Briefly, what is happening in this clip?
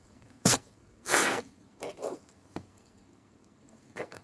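Leather high-top sneakers shifting and scuffing on a weathered wooden rail: an irregular run of sharp clicks and short rubbing rasps.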